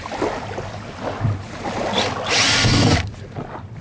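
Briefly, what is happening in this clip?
Battery-operated drill with a 13/64-inch bit boring a hole through the plastic deck of a sit-on-top kayak.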